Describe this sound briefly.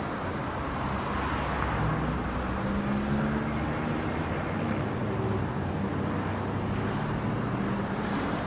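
Iveco tipper truck's diesel engine running steadily as the truck reverses.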